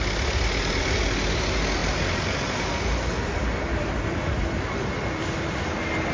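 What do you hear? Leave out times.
Road traffic noise: a steady low rumble of passing vehicles.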